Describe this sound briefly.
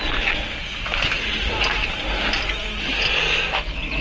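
Scattered clicks and knocks over a low steady hum.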